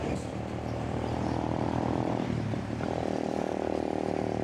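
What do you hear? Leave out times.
Wind and road noise rushing over the microphone of a moving bicycle.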